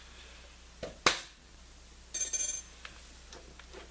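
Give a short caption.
Small laptop screws clinking as they are shaken out of a tipped-over laptop's bottom case: a few light metallic clinks and ticks, some with a brief high ring. One sharp knock comes late on, over a steady low hum.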